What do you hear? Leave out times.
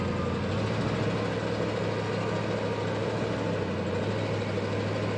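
Ford Bronco's engine running steadily under throttle as the truck sits stuck in deep mud.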